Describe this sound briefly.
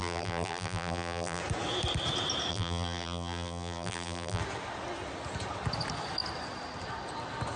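Volleyball rally on an indoor court: a volleyball being struck and hitting the floor in several sharp slaps and thuds, with players shouting calls between them.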